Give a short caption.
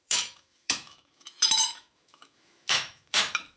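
Hand hammer striking a punch held on a red-hot steel bar on the anvil.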